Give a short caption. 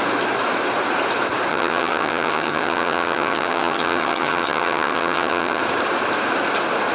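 Steady, loud rain falling: an even hiss, densely crackling with the small ticks of close drops.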